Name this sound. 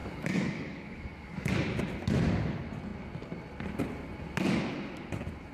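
volleyball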